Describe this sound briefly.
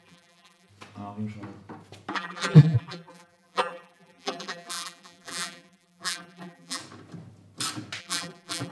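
Hand tools, bolts and metal brackets clicking, knocking and rubbing as a 3 mm aluminium oil catch tank is fitted and tightened in place.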